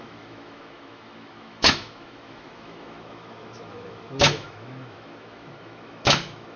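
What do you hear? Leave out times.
Nail gun driving nails into a chestnut-oak cabinet box.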